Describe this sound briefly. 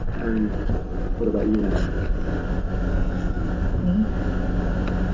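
A steady low rumble under muffled voices.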